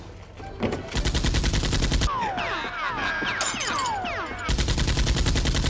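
Rapid automatic gunfire in two bursts of about a second each, around a dozen shots a second. Between the bursts come falling whistling tones.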